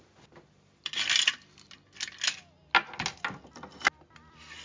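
Keys and small items clinking and rattling against a metal tray as they are picked out of it, after a brief rustle. The sharp clinks come in quick bunches for about three seconds, then stop.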